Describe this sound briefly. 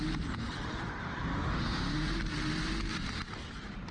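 Drift car's engine, heard from the bonnet, revving up and falling back again and again through the corners, with tyres squealing.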